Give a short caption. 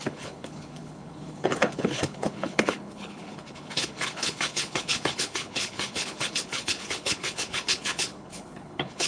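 Metal hand plane shaving a softwood board held in a bench vise, in quick repeated strokes that come in runs with short pauses between.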